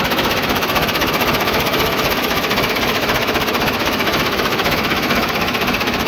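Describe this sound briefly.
1978 Massey Ferguson 165 tractor engine running steadily, with a fast, even knocking clatter.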